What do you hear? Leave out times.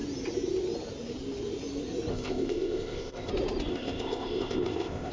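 Domestic pigeons cooing, a steady overlapping run of low, wavering coos.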